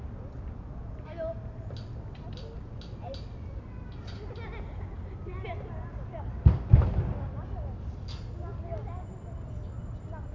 playing kids, worker lads logs on a truck
the city, the country & me: august 3, 2011